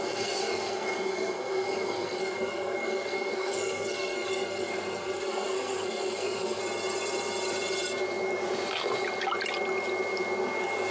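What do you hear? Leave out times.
Wet clay being pulled up on a spinning electric potter's wheel: hands and a sponge rubbing steadily on the wet clay wall during the first lift. Under it runs a steady high whine from the running wheel.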